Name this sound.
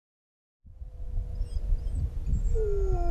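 wolf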